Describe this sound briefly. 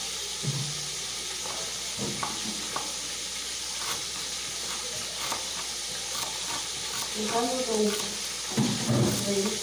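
A kitchen knife slicing onions, with scattered light taps on the chopping board, over a steady hiss.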